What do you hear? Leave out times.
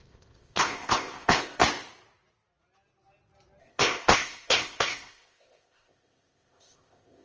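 Pistol shots fired rapidly outdoors in quick pairs and strings of three or four, about twenty in all, each with a short echo, as a practical-shooting competitor works through a stage.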